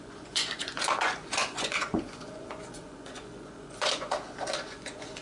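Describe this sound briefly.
Scissors snipping through a thin plastic yogurt cup, a series of irregular sharp snips and crackles of the plastic.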